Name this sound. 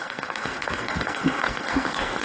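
audience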